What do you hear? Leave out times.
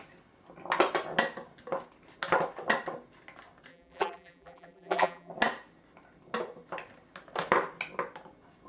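Metal ball rolling and clattering against the wooden walls of a tilted wooden maze, in irregular runs of rapid clicks and knocks with short pauses between them.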